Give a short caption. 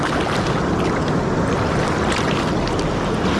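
Steady rush of moving water.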